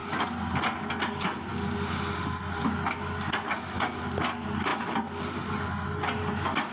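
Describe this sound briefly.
Hitachi 210F excavator's diesel engine running under load while its bucket crushes and chops oil palm trunks. Frequent short cracks and knocks of splitting fibrous palm wood run over the steady engine hum.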